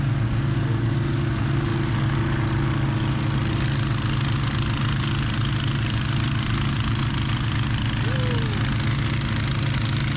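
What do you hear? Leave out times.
Petrol-engine inflator fans running steadily, blowing cold air into hot air balloon envelopes lying on the ground: a constant low engine hum under a rushing of air.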